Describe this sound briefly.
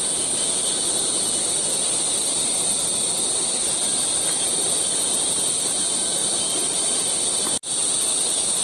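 Steady, high-pitched chorus of rainforest insects, unchanging throughout.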